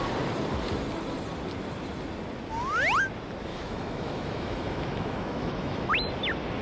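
Ocean surf washing in and breaking on a sandy beach, a steady rushing wash with some wind. About halfway through come two quick rising whistle-like tones, and near the end a single tone that shoots up and drops back.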